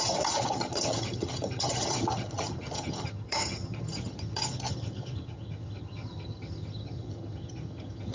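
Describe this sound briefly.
Metal spoon scraping and clinking against a stainless steel bowl in quick, repeated strokes, mixing chopped guava.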